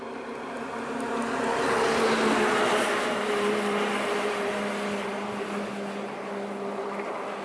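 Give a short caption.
Ashok Leyland diesel tipper truck passing close by.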